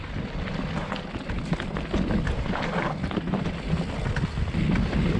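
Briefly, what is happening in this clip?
Mountain bike riding down a rocky dirt singletrack: tyres rumbling and crunching over dirt and stones, the bike rattling with frequent sharp knocks from rocks and roots.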